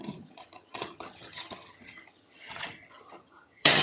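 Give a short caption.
Clattering and rustling of kitchen containers and a cardboard tea box being handled.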